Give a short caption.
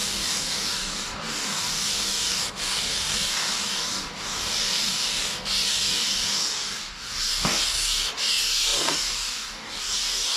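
Hand sanding of body filler on a car panel.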